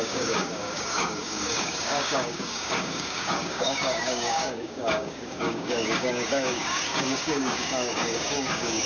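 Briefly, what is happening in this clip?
Steam train pulling out, heard from a carriage: steady running noise and hissing steam.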